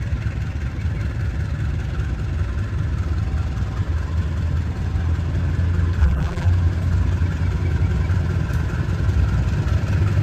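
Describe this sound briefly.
KAI diesel-electric locomotive hauling a passenger train as it pulls away and passes close, its engine running with a low drone that grows steadily louder.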